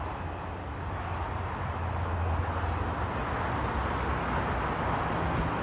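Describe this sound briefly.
Distant jet engine noise from an Embraer E175 on the runway, mixed with road traffic.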